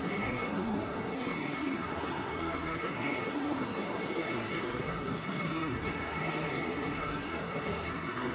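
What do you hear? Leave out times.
Sanitaire SC886 commercial upright vacuum running steadily on carpet, a constant motor whine over a low hum.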